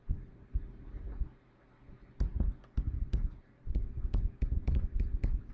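A stylus tapping and scraping on a pen tablet as lines and letters are drawn: short, sharp clicks with dull thuds under them, two in the first second, then a quick irregular run of about a dozen through the middle and later part.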